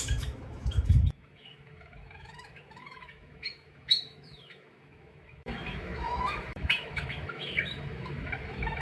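Budgerigar muttering and chattering softly to itself while half-asleep, many short high notes strung together from about five and a half seconds in. Before that, the budgerigar's mimicked call "kamachi!" right at the start, then a quieter stretch with a couple of brief chirps.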